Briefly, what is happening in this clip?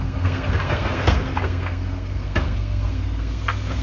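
Wheel loader's diesel engine running under load as it pushes into a heap of crushed stone.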